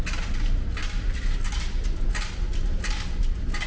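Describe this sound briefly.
A steady low rumble of the ferry's engines.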